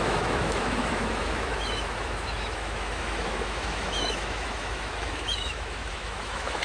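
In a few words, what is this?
ocean waves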